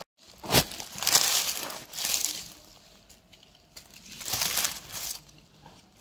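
Rustling and crunching in dry forest-floor leaf litter and twigs, in several separate bursts about a second apart.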